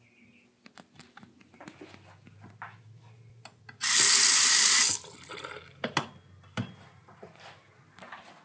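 A two-handle chrome bathroom sink faucet is turned on, and water runs loudly into the basin for about a second before it is shut off. Scattered faint clicks and a couple of sharper knocks come before and after.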